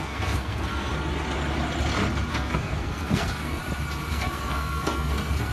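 Garbage truck's diesel engine running steadily as its automated side-loader arm lifts a trash cart, with scattered clanks and a steady whine that starts about halfway through.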